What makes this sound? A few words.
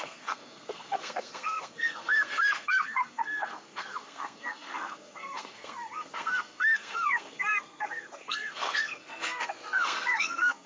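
puppy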